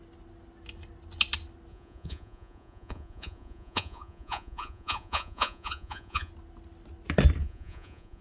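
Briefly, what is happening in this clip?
Hand-handling noise from reassembling an old Hitachi router: scattered small clicks and taps of parts on the housing.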